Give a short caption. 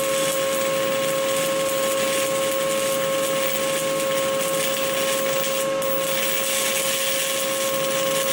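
Stick-welding arc of a 2.5 mm Esab OK 48.00 (E7018 low-hydrogen) electrode burning steadily: a continuous, even crackling hiss with a steady hum underneath.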